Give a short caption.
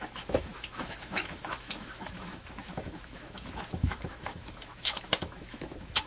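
Three-week-old Standard Schnauzer puppies suckling: irregular wet smacking and clicking sounds throughout, with small puppy noises among them.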